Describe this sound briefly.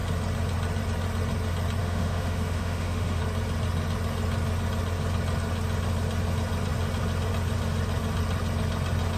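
An engine running steadily at one constant speed: a low, even drone that does not rise or fall.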